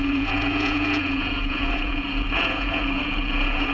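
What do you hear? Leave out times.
Kubota B7001 compact tractor's small two-cylinder diesel engine running steadily while the tractor drives along at a constant pace.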